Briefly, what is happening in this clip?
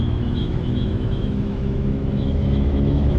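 Road traffic passing on a busy city street: a steady rumble of cars and buses.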